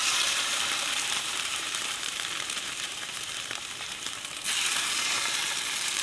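Strips of fish sizzling as they fry in hot oil, a dense steady hiss that suddenly grows louder again about five seconds in.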